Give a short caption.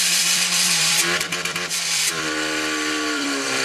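Portable fire pump's engine running hard at steady revs.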